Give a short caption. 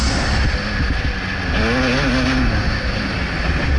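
Motocross bike engine revving hard and easing off over and over as it is ridden around the track, about six strong surges, with a heavy low rumble throughout.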